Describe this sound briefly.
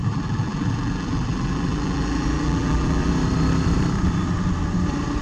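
Motorcycle engine heard from a camera mounted on the bike while riding, its pitch rising and falling with the throttle, over rushing wind on the microphone.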